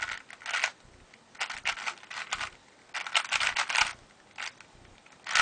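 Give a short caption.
3x3 Rubik's cube being turned at speed: fast, dense clicking and clacking of the plastic layers, in quick runs of turns with brief pauses.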